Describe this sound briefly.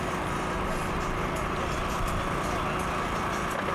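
A steady, low engine rumble at idle, with no clear rise or fall.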